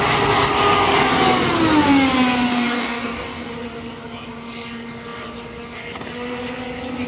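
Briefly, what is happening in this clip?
An IndyCar's 2.2-litre twin-turbo Honda V6 at full qualifying speed approaching and passing.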